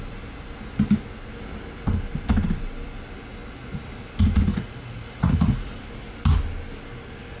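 Computer keyboard typed on in short, irregular bursts of keystrokes, with one sharper, louder key press near the end.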